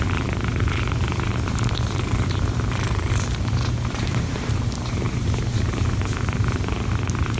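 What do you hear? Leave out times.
Kitten purring steadily while being stroked, with light rustling of fur and blanket under the hand.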